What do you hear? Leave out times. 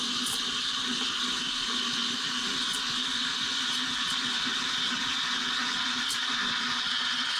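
Anza espresso machine's steam wand steaming milk in a jug.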